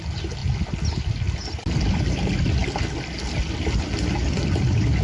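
Wind rumbling on the microphone, getting stronger about one and a half seconds in, over a shallow stream trickling.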